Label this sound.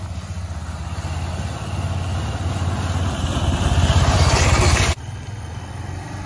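motorcycle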